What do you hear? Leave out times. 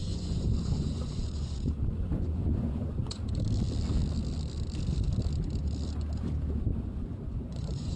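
Boat engine running steadily, with wind buffeting the microphone and water splashing behind the stern as a hooked fish is brought to the surface. Scattered short knocks from gear being handled.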